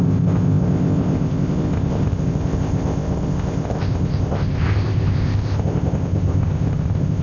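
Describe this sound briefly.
Steady low drone of a vehicle travelling at an even speed on a gravel road, engine and tyres running together.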